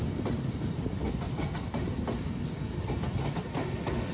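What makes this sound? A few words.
train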